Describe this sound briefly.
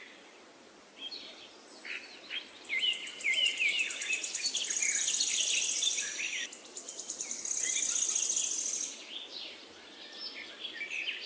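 Several songbirds singing and chirping together, in dense overlapping spells with short lulls, over a faint steady background hiss.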